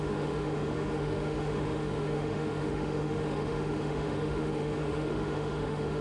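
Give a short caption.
Suzuki 300 hp V6 four-stroke outboard running steadily at high speed, a constant engine drone mixed with the rush of wind and water around the moving boat.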